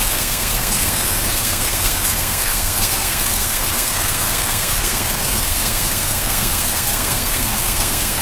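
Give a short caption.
Heavy rain falling into a shallow layer of standing water: a steady, dense hiss of splashing drops that does not let up.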